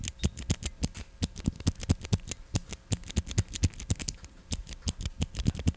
Sound effects > Objects / House appliances
I use my mechanical pencil and click it multiple times.